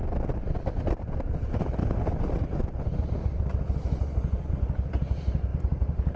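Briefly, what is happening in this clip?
Harley-Davidson touring motorcycle's V-twin engine running under wind noise.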